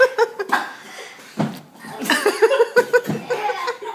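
A young child laughing in quick, repeated ha-ha bursts, once near the start and again about two seconds in, with lower laughter or voice sounds in between.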